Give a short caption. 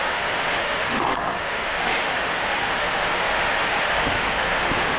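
Hands packing and ramming moulding sand into a small moulding box.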